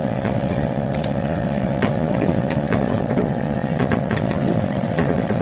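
A boat's engine running steadily with a low hum, and scattered light knocks and clicks over it.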